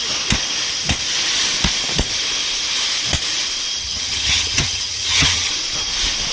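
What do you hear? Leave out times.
Dry rice straw crackling and rustling as a heap of cut stalks is worked by hand.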